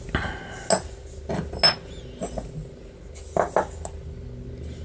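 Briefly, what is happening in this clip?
Small metal parts of a Hueck gearbox window handle being handled and set down on a wooden workbench.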